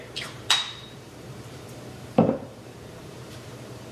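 Glass perfume bottle being handled: two sharp clinks early on, the second ringing briefly, then a single knock as the bottle is set down on the table about two and a half seconds in.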